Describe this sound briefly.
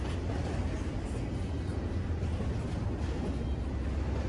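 Canadian Pacific intermodal freight train passing close by: autorack and double-stack container cars rolling past with a steady heavy rumble and rhythmic clacking of wheels over rail joints.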